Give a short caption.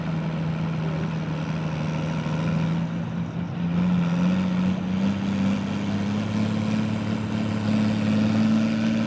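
John Deere farm tractor's diesel engine running hard under load while pulling a weight-transfer sled. The pitch climbs slowly.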